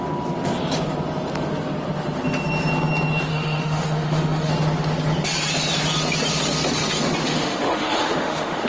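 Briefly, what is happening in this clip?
Jelcz 120M/3 city bus heard from inside the passenger cabin.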